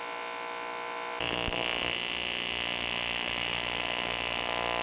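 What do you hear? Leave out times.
AC TIG welding arc on aluminum buzzing steadily.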